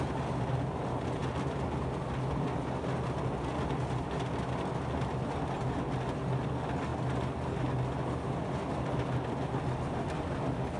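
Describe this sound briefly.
Golf ball washing machine running steadily: a low motor hum under a dense rattle of golf balls and water tumbling in its tub.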